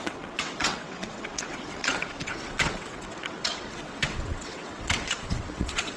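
Ice axe picks striking a frozen waterfall, several climbers at once, giving irregular sharp chopping hits of varying loudness, about three a second.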